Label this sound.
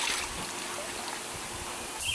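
pouring water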